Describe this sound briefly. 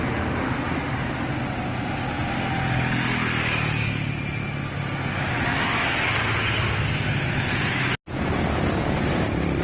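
Road traffic passing close by: motorcycles, cars and buses going past with steady engine and tyre noise, swelling as vehicles pass.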